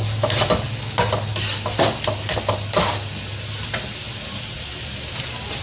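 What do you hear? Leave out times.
Pea shoots and prawns stir-fried in a non-stick wok: a spatula scrapes and clacks against the pan over a steady sizzle.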